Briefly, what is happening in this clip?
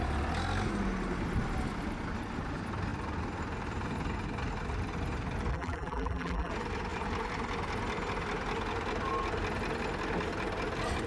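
Tractor engines running as the machines pass.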